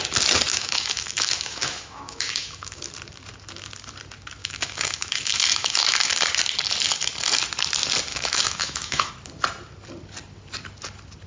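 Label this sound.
plastic bag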